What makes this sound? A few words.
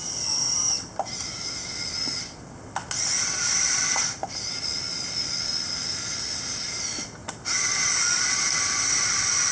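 toy excavator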